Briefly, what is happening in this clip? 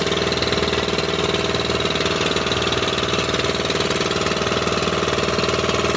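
Engine of a motorized outrigger fishing boat (bangka) running steadily at an even, unchanging speed.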